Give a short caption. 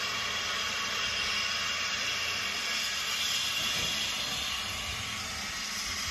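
Small saddle-tank steam locomotive letting off steam in a loud, steady hiss.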